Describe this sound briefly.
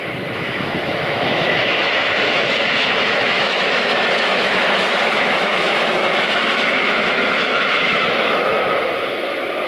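Airbus A321-200 airliner's jet engines running on the landing rollout, spoilers up.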